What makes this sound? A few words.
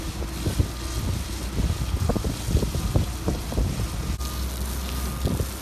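machinery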